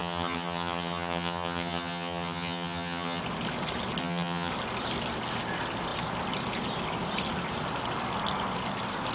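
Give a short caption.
Small garden waterfall: water spilling over stacked flat stones into a shallow pool in a steady trickle.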